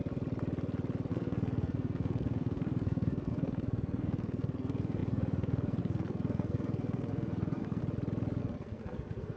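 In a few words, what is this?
motorcycle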